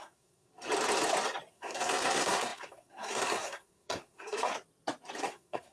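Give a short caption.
Electric domestic sewing machine stitching fabric in stop-start runs.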